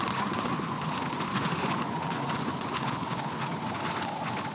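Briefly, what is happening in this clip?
Bicycle rolling downhill on a gravel road: a steady rush of tyre crunch and rattle over loose stones, with wind on the microphone.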